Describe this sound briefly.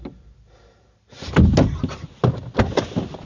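Car doors being opened and shut: a series of sharp latch clicks and heavy thumps.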